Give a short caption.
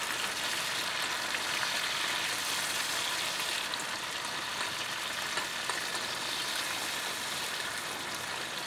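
Heavy rain falling steadily.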